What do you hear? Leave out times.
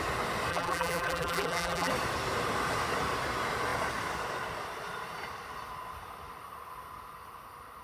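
Amtrak electric passenger train passing at speed.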